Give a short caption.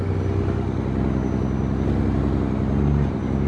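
Western Star truck's diesel engine running hard.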